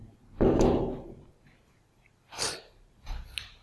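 A man's short, loud breathy burst about a second in, then a couple of quieter breaths and a small click near the end.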